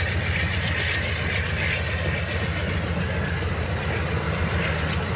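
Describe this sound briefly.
Amtrak GE P42DC Genesis diesel locomotive passing close by.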